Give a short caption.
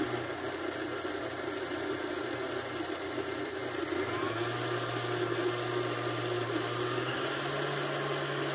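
Vintage Hobart KitchenAid K45SS stand mixer switched on and running unloaded, its flat beater spinning with no bowl.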